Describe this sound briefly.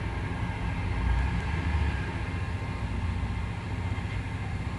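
Passenger train running at speed, heard from inside its rear cab: a steady rumble of wheels on rail.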